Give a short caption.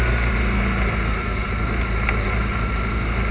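Motorcycle engine running under way, its pitch rising and falling through the bends.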